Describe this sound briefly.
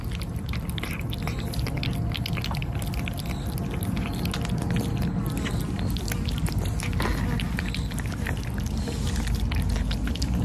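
Several cats eating cat food from plates, a steady run of small wet chewing and smacking clicks.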